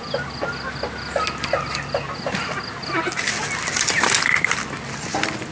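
Farm animal calls: a steady run of short, low calls about three a second, then a louder, shrill call about four seconds in.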